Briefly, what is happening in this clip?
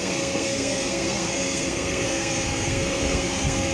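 Kobelco crawler excavator's diesel engine running under load as the boom and arm move.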